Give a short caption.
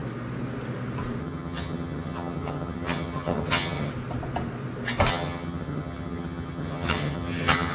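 Ball-peen hammer tapping steel shims in under a steel pipe joint to raise it into line. The metallic taps come singly and in quick clusters of several, over a steady low hum.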